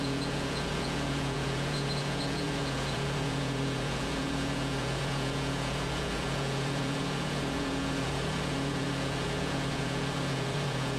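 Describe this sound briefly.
Stand-on commercial lawn mower's air-cooled engine running steadily at mowing speed, with the blades cutting grass.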